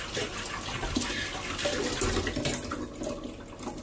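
Kitchen tap running water into the sink, the flow dying down about three seconds in.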